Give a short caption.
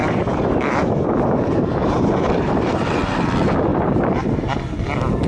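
Motocross bikes racing around the dirt track, their engines revving and changing pitch as riders work through the turns, with wind noise on the microphone.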